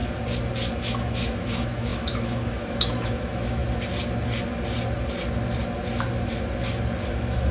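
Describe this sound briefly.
Open-comb double-edge safety razor scraping through lathered stubble: runs of quick, short strokes that crackle as the whiskers are cut.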